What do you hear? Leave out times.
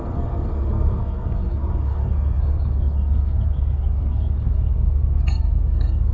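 Motor traffic heard from a bicycle: a steady low rumble of vehicles.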